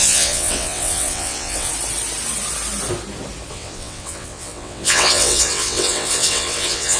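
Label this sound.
water pouring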